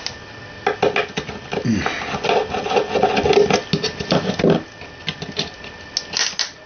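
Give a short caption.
Hands and a screwdriver working a circuit board loose from its aluminium chassis: irregular small clicks and knocks.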